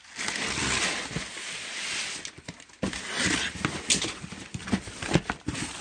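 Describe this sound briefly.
Cardboard box being opened with a box cutter: scraping and rustling of cardboard and packing tape as it is slit and the flaps are pulled back.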